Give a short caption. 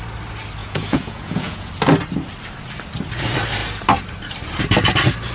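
A plywood board being set down and shifted on an aluminium folding ladder.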